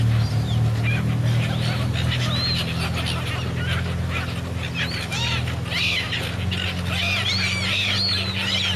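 A flock of silver gulls calling, many short arched calls overlapping and growing busier about halfway through, over a steady low hum.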